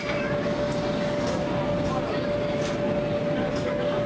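Air hockey table's blower running with a steady hum while the plastic puck clacks sharply against the mallets and rails several times, over background chatter.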